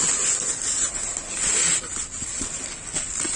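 Handling noise of a small pouch being pushed into the fabric mesh pocket in the lid of a hard-shell storage case: a rustle of fabric rubbing for about two seconds, then a few light taps and clicks.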